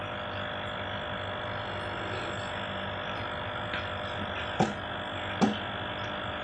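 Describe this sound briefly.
Steady electrical hum from the aquarium setup, with about a dozen short, sharp taps scattered irregularly through it: fingers touching and tapping the aquarium glass.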